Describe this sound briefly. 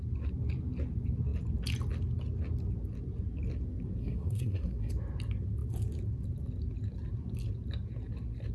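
A person chewing fried food up close to the microphone.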